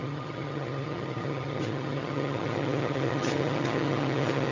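Steady low electrical hum with a whirring hiss, slowly growing louder, and a few faint ticks.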